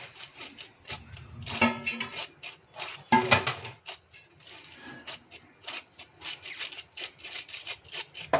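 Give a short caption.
A metal spoon scraping and clicking against a fine wire-mesh sieve as it stirs ground spice powder through.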